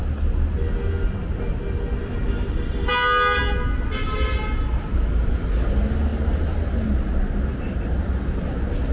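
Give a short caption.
City street traffic with car horns.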